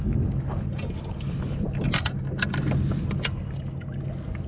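Steady low wind rumble on the microphone, with a handful of sharp clicks and knocks from handling on the kayak while a fluke is measured, bunched about two to three and a half seconds in.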